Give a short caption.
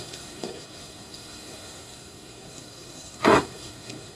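Sharp wooden knocks of cut hardwood segments for an end-grain board being set down into place.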